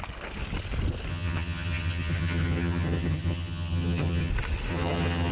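Wind buffeting the microphone as a mountain bike rolls fast down a rocky gravel trail, with tyre crunch and scattered clicks and knocks from the bike over the stones. The rumble grows louder about five seconds in.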